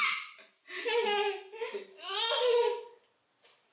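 High-pitched laughter from a woman and a baby, in two short bouts.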